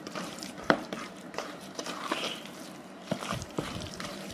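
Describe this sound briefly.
Orange plastic spatula stirring a damp, crumbly grated-cassava dough in a plastic bowl: soft scraping and squishing with irregular light knocks of the spatula against the bowl.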